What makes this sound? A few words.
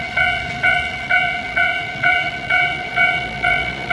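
level crossing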